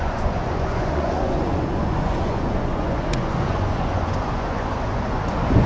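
Steady low engine rumble mixed with wind noise on the microphone, with a brief louder low bump near the end.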